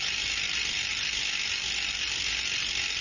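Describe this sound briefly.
Novatec D042SB rear hub's three-pawl freehub clicking rapidly as the rear wheel coasts, a steady ratchet buzz that slowly grows quieter as the wheel spins down.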